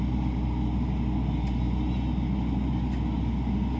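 Excavator's diesel engine running steadily under heavy load as its arm strains to shift a large fishing boat. The machine is working hard.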